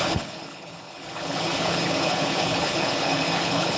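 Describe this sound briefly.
CNC milling machine's spindle running with a small cutter milling thin aluminium plate: a loud, steady whine with a hiss.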